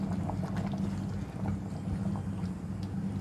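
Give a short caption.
Silicone spatula stirring thick, simmering chicken gravy in a metal pot.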